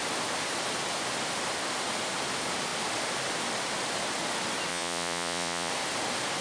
灰瑤子溪, Tamsui Dist., New Taipei City - Stream
Stream, Bird sounds
Zoom H2n MS+XY
Tamsui District, New Taipei City, Taiwan, April 2016